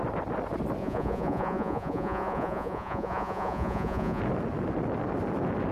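Wind buffeting the microphone aboard a small boat under way at sea: a loud, steady, low rushing noise with no letup.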